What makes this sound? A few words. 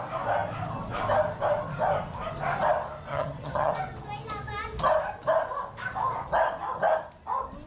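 dog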